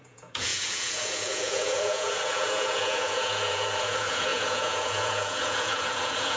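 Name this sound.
milling machine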